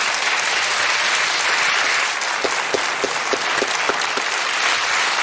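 Studio audience applauding, a steady even clapping. A few louder single claps stand out in the middle.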